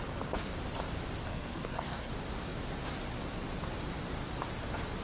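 Steady high-pitched insect drone, with a few faint ticks near the start and toward the end.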